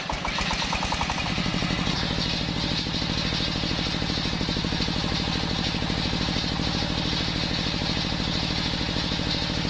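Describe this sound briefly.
Small single-cylinder diesel engine started.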